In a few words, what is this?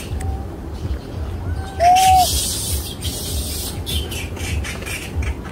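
monkey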